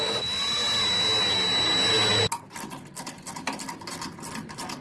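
Cordless drill running steadily, its motor pitch wavering up and down as it drives a fastener on a steel leveling foot, stopping abruptly about halfway through. Then a ratchet wrench clicks rapidly as a bolt is tightened.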